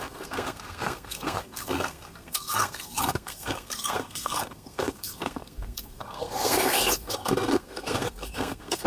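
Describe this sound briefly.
Close-miked biting and chewing of frozen ice cream: a dense run of crunching and crackling mouth sounds, with louder bouts now and then.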